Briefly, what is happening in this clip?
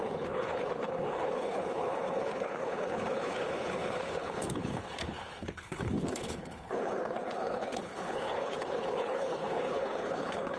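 Skateboard wheels rolling on concrete, with sharp clacks as the board pops and lands on tricks.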